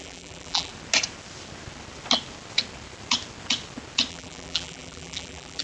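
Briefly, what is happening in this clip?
Computer keyboard being typed on: about fifteen separate, sharp key clicks at an uneven pace.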